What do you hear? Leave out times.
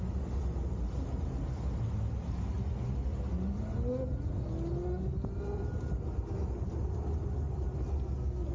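Wind and road noise rushing past a moving Zero electric motorcycle. Under it.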